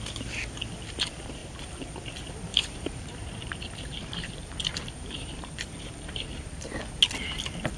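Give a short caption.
Close-up chewing and mouth sounds of people eating sisig, chopped grilled pork, with their hands: scattered short clicks and smacks, a few louder than the rest.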